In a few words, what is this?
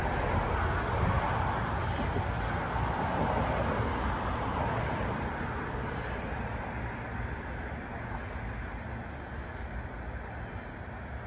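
freight train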